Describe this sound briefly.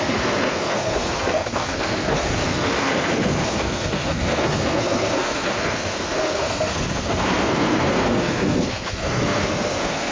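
Wind rushing over the microphone and the hiss and scrape of edges sliding over packed snow during a downhill run.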